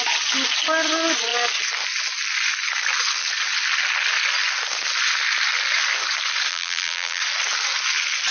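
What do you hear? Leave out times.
Sliced pointed gourd (parwal) sizzling as it fries in hot oil in a kadhai, a steady frying hiss.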